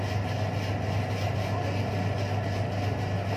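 Steady low hum with an even hiss over it, unchanging throughout.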